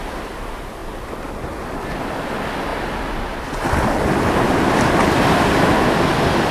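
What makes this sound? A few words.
ocean waves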